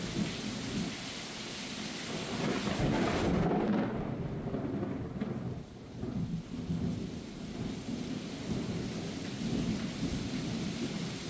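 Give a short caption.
Heavy thunderstorm rain pouring onto a pool, its concrete deck and a screen enclosure, with water sheeting off the roof edge in a steady hiss.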